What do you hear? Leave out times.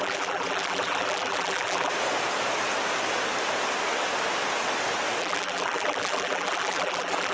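Steady rushing noise with no rhythm.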